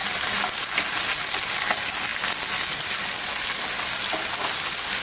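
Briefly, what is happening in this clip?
Vegetables (shallots, carrots, drumsticks and peas) sizzling as they sauté in hot oil in a non-stick frying pan, stirred with a wooden spatula that gives a few light scrapes and taps against the pan.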